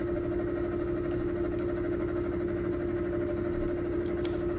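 A CNC mill's spindle is driving a high-speed steel dovetail cutter through a fixture block, cutting a dovetail. It makes a steady machining hum with one held pitch.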